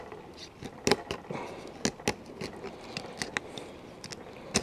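Fillet knife cutting along a gar, crunching and clicking against its bony, armor-like scales: a string of sharp, short clicks at irregular intervals.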